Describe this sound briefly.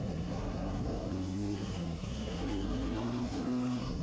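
Yamaha YZ250F dirt bike's single-cylinder four-stroke engine being ridden hard, heard from the rider's helmet camera.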